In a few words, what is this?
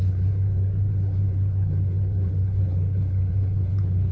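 machine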